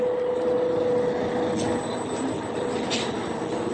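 Street noise from running vehicles, with a steady humming tone that fades out about halfway through.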